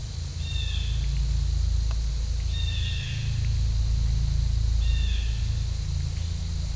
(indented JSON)
{
  "title": "Lower Alloways Creek, NJ, USA - tindall island",
  "date": "2009-05-19 02:00:00",
  "description": "Natural preserve road through forest and, eventually, marshland. Quiet roadside recording builds to an encounter.",
  "latitude": "39.40",
  "longitude": "-75.40",
  "altitude": "7",
  "timezone": "America/New_York"
}